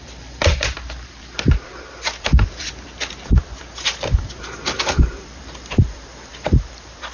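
Vinyl LP record jackets being flipped forward one by one in a plastic crate, each cardboard sleeve landing against the next with a soft tap, about a dozen times.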